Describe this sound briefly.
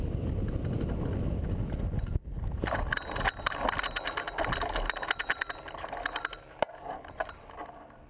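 Loud wind rushing and buffeting on the microphone of a camera mounted on a hang glider during a foot-launched aerotow.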